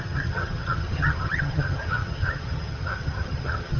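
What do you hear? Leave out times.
Wind rumbling on the microphone.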